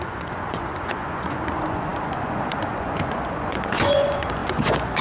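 A Hatsan Flash .22 PCP air rifle, its integral moderator keeping the report subdued, fires once about four seconds in: one sharp shot with a brief ring after it. A few faint clicks come before it.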